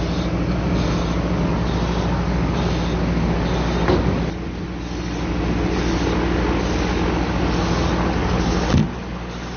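A 50 W CO2 laser engraving machine running: a steady low machine hum with a high hiss that pulses on and off in a regular rhythm as the laser head works back and forth engraving. There is a short knock near the middle and a louder one near the end.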